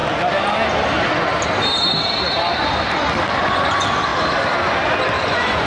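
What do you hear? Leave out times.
A basketball being dribbled on a hardwood gym floor, among the voices of players and spectators, with several short high-pitched squeaks scattered through.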